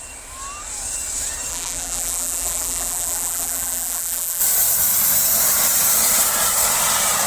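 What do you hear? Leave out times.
A level crossing's warbling warning alarm sounds as the steam locomotive Tornado, a Peppercorn A1 Pacific, approaches at speed.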